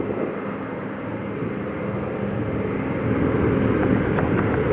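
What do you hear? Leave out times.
Wright Cyclone radial piston engines of a B-17 Flying Fortress droning as it flies low overhead.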